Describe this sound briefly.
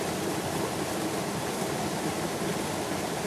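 A small waterfall is splashing into a shallow river pool as a steady rush of water.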